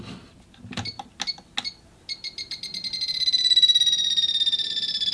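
A few soft clicks, then a small RC steering servo buzzing with a pulsing high whine for about three seconds, falling slightly in pitch, as the transmitter's steering wheel is turned.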